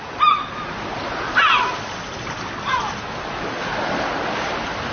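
Steady wash of waves, with three short high bird calls in the first three seconds.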